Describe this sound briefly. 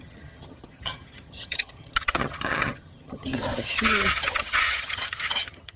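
Freshly roasted coffee beans poured from a metal pan into a plastic bowl, rattling in several pours, with clinks and knocks of the metal pan throughout.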